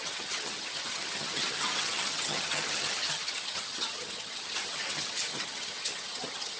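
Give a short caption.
Hailstorm: hail and rain pouring down in a dense, steady hiss, with many sharp ticks and cracks of hailstones striking the ground and nearby surfaces.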